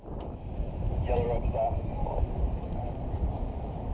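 Wind buffeting a helmet-mounted action camera's microphone, a loud uneven rumble, with muffled voices and a few faint clinks of rigging gear.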